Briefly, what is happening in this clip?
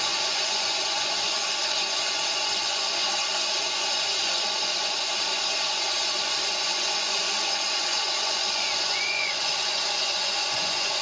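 Steam hissing steadily from the standing narrow-gauge steam locomotive Ffestiniog No 2 "Prince", with a few steady pitched tones in the hiss.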